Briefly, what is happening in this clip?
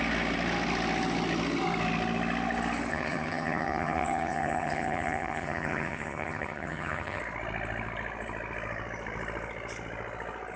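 IMT 558 tractor's diesel engine running steadily under load, pulling a tillage implement through ploughed soil.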